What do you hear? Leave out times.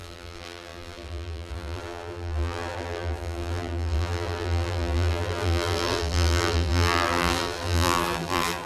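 Enduro dirt bike engine revving hard with a wavering pitch, settling to a steadier run.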